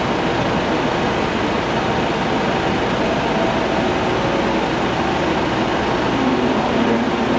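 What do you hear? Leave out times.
Underfloor diesel engines of a Northern Rail Pacer diesel multiple unit running steadily, a continuous even drone.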